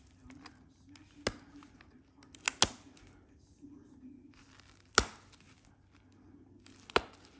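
Flint knapping on heat-treated Flint River chert: about six sharp clicks, spaced irregularly a second or two apart and two of them close together near two and a half seconds in, as the flaking tool meets the stone's edge and flakes snap off, with soft handling rustle between.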